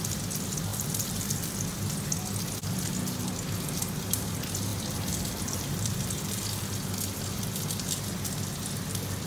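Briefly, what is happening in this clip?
Food sizzling and crackling as it fries in a pan, over a steady low hum.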